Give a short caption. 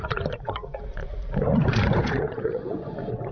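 Scuba diver's breathing underwater: exhaled bubbles from the regulator gurgling in long surges, with short lulls between breaths.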